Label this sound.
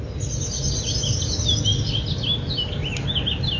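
bird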